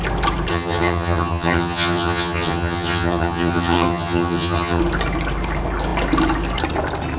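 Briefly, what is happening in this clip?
Small pump-fed cement tabletop fountain running: water splashing and trickling steadily as thin streams fall from a pipe into two cement pots and pour from their spouts into a pebble-filled basin.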